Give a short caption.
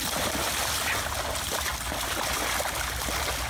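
Dog splashing and thrashing in a muddy puddle, with irregular splashes.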